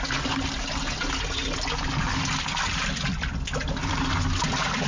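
Water pouring in a stream from a plastic bucket into a barrel of water, splashing steadily.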